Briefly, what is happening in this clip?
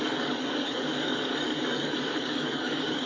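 Freight cars rolling past on the rails: the steady running noise of steel wheels on track.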